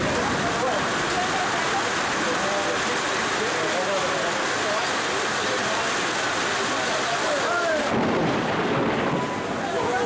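Steady rain falling, with people's voices chattering in the background.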